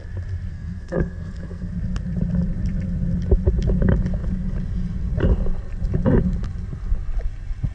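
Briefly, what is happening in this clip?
Muffled underwater sound picked up by the camera while diving: a steady low rumble of water moving around the housing.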